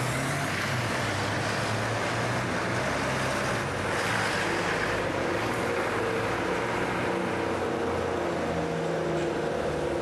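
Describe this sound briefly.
Street traffic: the diesel engine of a Routemaster double-decker bus running as it drives close across the junction, its note rising and falling several times, over the steady noise of passing cars and taxis.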